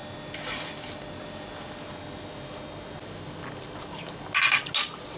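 Metal forks clinking on ceramic plates. A quick run of sharp clinks comes about four seconds in, followed by a few lighter clicks.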